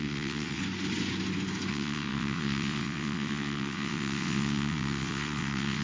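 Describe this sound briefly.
Kubota DC70 rice combine harvester's diesel engine and machinery running steadily, a constant low drone with a mechanical clatter over it.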